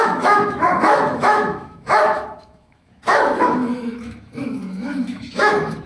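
Dogs barking in quick runs, with a short pause about two and a half seconds in. A long high whine starts near the end.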